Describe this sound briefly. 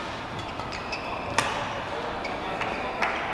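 Badminton play in a large hall: sharp racket hits on the shuttlecock and many short high squeaks of shoes on the court mat, over a steady hall murmur.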